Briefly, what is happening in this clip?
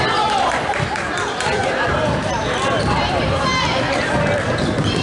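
Basketball being dribbled and bouncing on a hardwood gym floor during live play, with shouting voices of players, coaches and spectators echoing in the gymnasium.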